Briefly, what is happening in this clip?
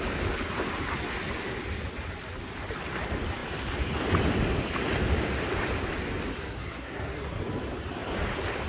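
Small waves washing onto a sandy beach.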